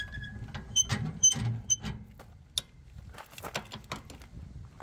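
A trailer's coupling head being worked down onto a car tow ball: a sharp metal clack with a brief ring, then three short metallic pings about half a second apart, followed by lighter clicks and rattles as the coupling latches on.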